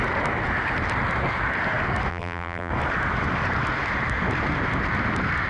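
Kawasan Falls waterfall pouring into its plunge pool at close range, a steady, loud, muffled rush of falling water and spray beating on the camera.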